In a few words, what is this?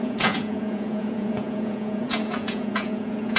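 metal clanking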